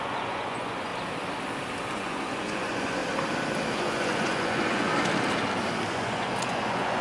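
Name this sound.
diesel engine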